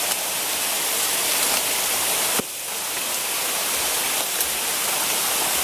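Steady rush of a small waterfall splashing down over rocks, with a brief dip and click a little over two and a half seconds in.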